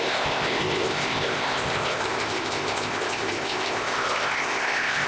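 Roco model of the TEE Lemano diesel train running along model railway track: a steady clatter of small wheels on the rails and points over the whir of its motor.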